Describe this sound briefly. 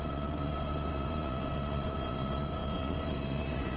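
Helicopter in flight heard from inside the cabin.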